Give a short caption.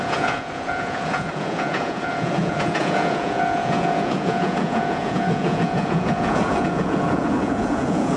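Japanese level-crossing warning bell ringing on and on.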